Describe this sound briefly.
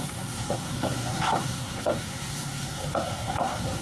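Cleaver striking through a round fruit onto a thick wooden chopping block: a few separate knocks.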